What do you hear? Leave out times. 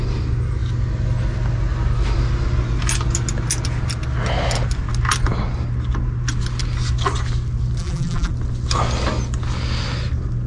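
Metal clinking and rattling of drum-brake hardware as a brake shoe spring is stretched with vise grips and hooked into place.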